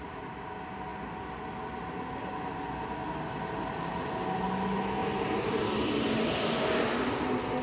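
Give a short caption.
PKP Intercity EU160 (Newag Griffin) electric locomotive hauling a passenger train, accelerating away from a station stop as it passes close by. A faint rising whine comes in as it picks up speed.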